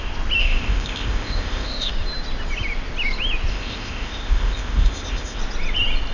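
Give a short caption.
Wild songbirds chirping and singing over and over, many short calls and trills overlapping, over a steady low outdoor rumble.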